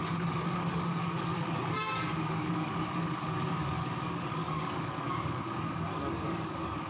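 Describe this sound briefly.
Crankshaft grinding machine regrinding the worn journal of a submersible motor rotor under a flood of coolant: a steady whine with many high tones.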